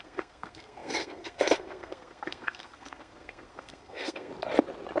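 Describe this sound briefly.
A person chewing and eating spoonfuls of fried eggs in tomato sauce with green peppers, with many short sharp mouth clicks and knocks.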